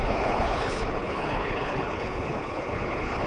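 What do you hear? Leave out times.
Cruiser motorcycle riding on an open road: a steady mix of engine and wind noise that grows gradually quieter over the stretch.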